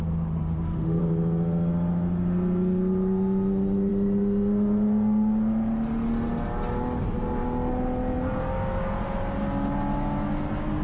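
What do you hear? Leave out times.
Spec3 race car engine heard from inside the stripped, caged cabin.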